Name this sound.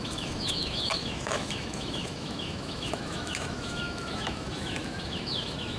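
rooster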